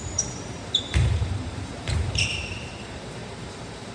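Volleyball thumps and sneaker squeaks on a gym floor: three ball impacts about a second apart, with short high-pitched shoe squeaks between them, fading out over the last second and a half.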